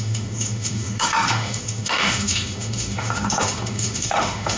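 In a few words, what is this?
hot oil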